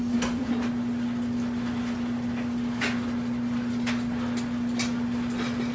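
Kitchen utensils clinking and clattering in a utensil crock as a hand rummages in it and pulls out a spatula. There are a few separate sharp clinks, the loudest about two and a half seconds in, over a steady low hum.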